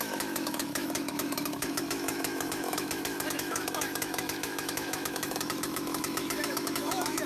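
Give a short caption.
Two-stroke chainsaw running at a steady high speed.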